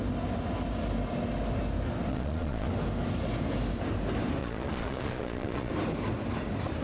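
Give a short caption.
A Union Pacific freight train passing close by: the diesel locomotives run with a steady heavy rumble as they approach and go by, with a thin high wheel squeal as they pass.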